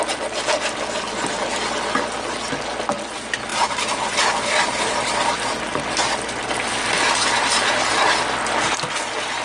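A wooden spatula stirring and scraping through bubbling soy glaze and chicken breasts in a nonstick skillet, with frequent light clicks of the spatula against the pan over the steady bubbling of the simmering sauce.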